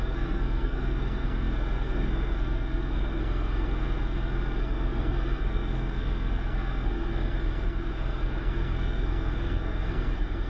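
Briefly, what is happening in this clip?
Light aircraft's engine and propeller droning steadily, heard from inside the cabin.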